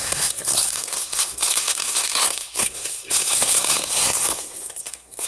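Paper mailing envelope being torn open and handled: dense crinkling and tearing, loudest about two seconds in.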